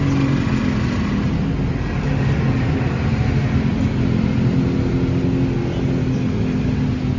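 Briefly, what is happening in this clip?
Motor vehicle engine running close by, its pitch rising and falling, over a steady rumble of street traffic.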